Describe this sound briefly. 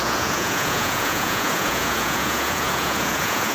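Steady rush of water from a small waterfall and a shallow stream running over rocks.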